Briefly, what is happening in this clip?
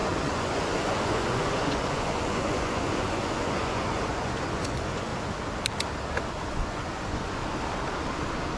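Steady rush of wind on an action camera's microphone, mixed with the tyre noise of an electric bicycle rolling along a paved path.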